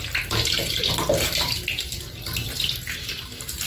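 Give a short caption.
Water running from a kitchen tap and splashing into a stainless steel sink, with many small irregular splashes as vegetables are washed.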